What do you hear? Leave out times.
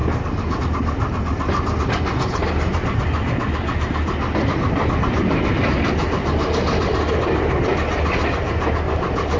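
Passenger coach of a heritage train running along the track: a steady rumble of wheels on rails, with a few sharper clicks and knocks, heard from the coach's window.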